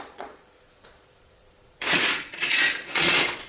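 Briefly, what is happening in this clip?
Hard plastic marble-run pieces clattering in bursts of quick clicks and knocks as they are handled.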